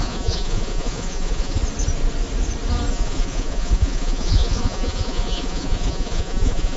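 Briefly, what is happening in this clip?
A flying insect buzzing with a wavering hum, while birds give short high chirps in the background over a low steady rumble.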